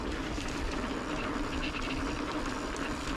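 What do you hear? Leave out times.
Mountain bike rolling over rocky trail: a steady buzzing hum from the moving bike, with frequent small clicks and knocks as it rattles over the rock.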